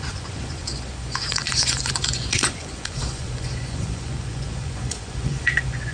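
Plastic lipstick tubes handled in the fingers: a quick run of light clicks and rattles about one and a half to two and a half seconds in as a cap is pulled off, and a single small click near five and a half seconds in.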